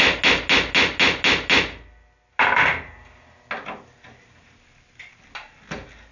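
Claw hammer striking the handle of a Phillips screwdriver seated in a rusted hinge screw: eight quick, sharp blows at about four a second, then one more a second later. The blows drive the tip firmly into the screw head and shock the rust loose so the seized screw can be turned out.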